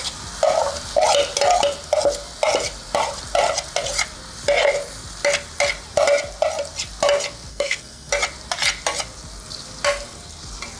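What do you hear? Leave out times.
Raw rice being stir-fried with garlic in hot oil.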